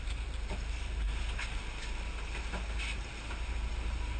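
Sport-fishing boat running at trolling speed: a steady low rumble with wind on the microphone. A few light knocks and clicks come through, the loudest about a second in.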